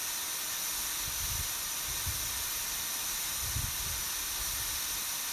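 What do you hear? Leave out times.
Steady, even hiss.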